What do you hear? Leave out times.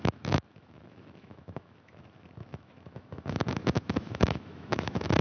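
Irregular crackling and popping of rain and wind striking a motorcycle rider's camera microphone.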